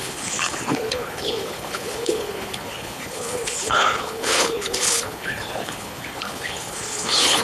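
A bird calling with a steady run of short low notes, about two a second, with two brief louder noisy sounds, one about midway and one near the end.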